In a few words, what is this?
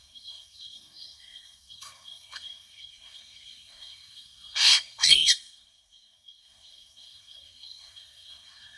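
parrot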